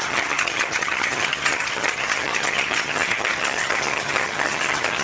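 A crowd of students clapping steadily in sustained applause.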